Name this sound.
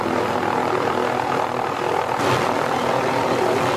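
helicopter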